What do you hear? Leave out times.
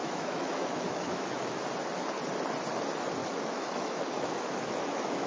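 Steady rushing of the Virgin River's water flowing through the canyon.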